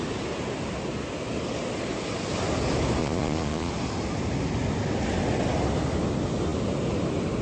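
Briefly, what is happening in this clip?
Ocean surf breaking and washing up a sandy beach.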